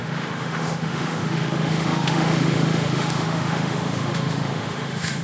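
A steady low motor hum that swells toward the middle and eases off again, like a vehicle passing, with scattered light clicks and rustles over it.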